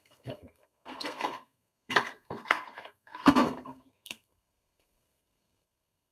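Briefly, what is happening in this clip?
Small objects being handled and rummaged through on a table, a string of irregular knocks and rattles.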